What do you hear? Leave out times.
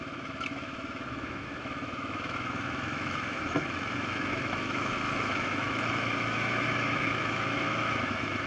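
Single-cylinder dual-sport motorcycle engine running while riding a dirt trail, its note swelling and easing with the throttle several times. Two sharp knocks from bumps are heard along the way.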